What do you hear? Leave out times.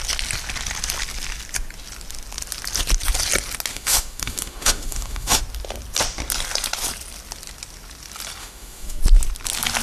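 Thick slime being stretched, folded and squeezed by hand, giving irregular crackling pops and wet snaps as air pockets burst.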